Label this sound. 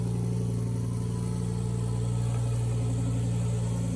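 car engine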